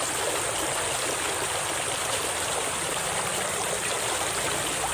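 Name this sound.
stream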